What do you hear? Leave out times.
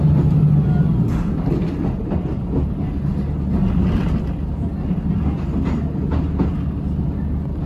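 Diesel multiple unit heard from inside the passenger saloon as it pulls away, its underfloor engine droning steadily under power.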